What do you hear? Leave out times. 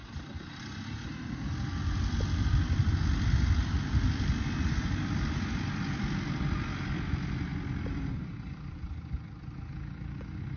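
Tractor engine running as the tractor carries a round hay bale on its front loader across the field, growing louder as it comes closer. Wind buffets the microphone throughout.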